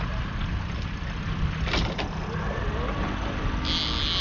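Boat motor running steadily under a low rumble. There is a sharp click about two seconds in, and a high hissing buzz starts near the end.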